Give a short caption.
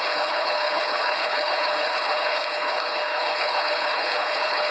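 Soy protein extruder running steadily as it extrudes a continuous strand: a constant mechanical din from its belt-driven motor and screw, with a faint steady tone in it.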